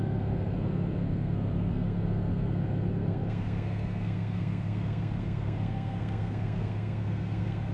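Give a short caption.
Cabin noise of a Boeing 777-300ER in flight: a steady drone of jet engines and rushing air with a low hum. Its tone shifts abruptly a few times.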